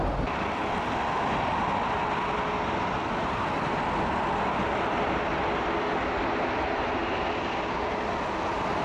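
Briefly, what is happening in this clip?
Airliner turbofan engines running on the airfield, a loud, steady rush of jet noise.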